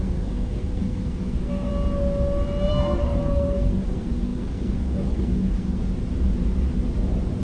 Dumfries, UK - whistling window seal ...
whistling window seal ... in double glazing unit ... olympus ls14 integral mics ... farmhouse tower ...